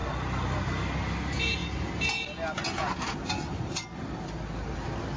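Metal spatula clinking and scraping on a large flat iron griddle (tawa) as kulchas cook, a few sharp knocks spread through, over a low hum of street traffic.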